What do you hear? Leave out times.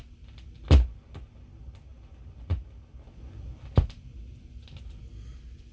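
Gates CB-500 transcription turntable between cuts: four low knocks and a few fainter clicks as the tonearm is handled, over a steady low rumble.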